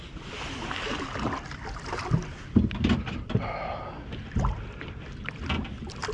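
Wind and water noise around a drifting fishing boat, with a few sharp knocks on the hull or rail.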